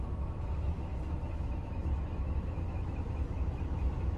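Scania P420 truck's diesel engine idling steadily, heard from inside the cab as a low, even rumble.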